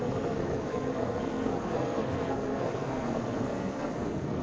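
Steady running noise of an electric rack railcar on the Pilatus cogwheel railway, heard from inside the car: a continuous rumble with a steady hum from the drive.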